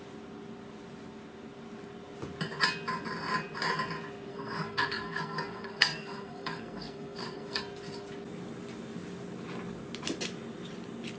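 Metal parts of a homemade injection molding machine clinking and scraping as they are handled and fitted, with a cluster of sharp ringing clinks from about two and a half to six and a half seconds in and a couple more later. A steady low hum runs underneath.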